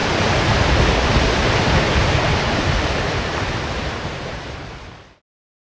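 Steady rushing outdoor noise, even and without any tone. It fades out over its last two seconds and stops dead about five and a half seconds in.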